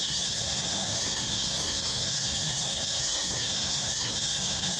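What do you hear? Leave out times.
Steady, high-pitched insect chorus with a few faint clicks.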